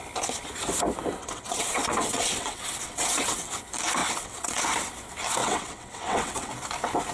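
Paper rustling and crinkling with scattered light taps and clicks as an instruction booklet and decal sheets are handled and leafed through.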